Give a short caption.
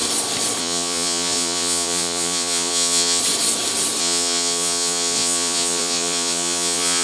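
A cloth rag rubbing oil into the face of a red oak cutting board, an uneven scrubbing hiss that keeps going with the strokes of the hand. A faint steady hum runs underneath.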